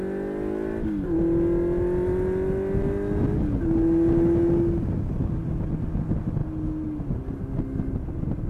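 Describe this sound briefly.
1992 Honda CB750 Seven Fifty's carburetted air-cooled inline-four, on an exhaust without mufflers, accelerating through the gears: the engine note climbs and drops sharply at each of several upshifts. In one stretch it eases off and the pitch sinks slowly. Wind rumble sits underneath.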